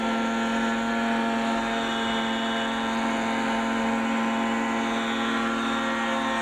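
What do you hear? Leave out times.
Radio-control scale model helicopter's engine and rotor running steadily at hover, a loud unbroken drone with one strong steady pitch.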